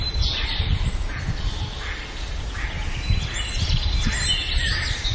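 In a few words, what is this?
birds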